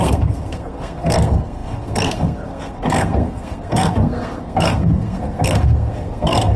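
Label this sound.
ratchet wrench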